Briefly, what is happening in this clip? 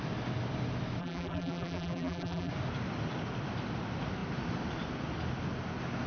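City road traffic running steadily, with engine hum from cars and buses.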